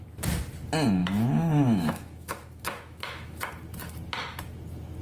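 Kitchen knife chopping garlic cloves on a wooden cutting board: a quick run of knocks, about three a second, through the second half. A short wavering hum from a voice comes about a second in.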